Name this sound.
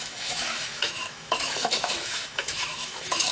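spoon stirring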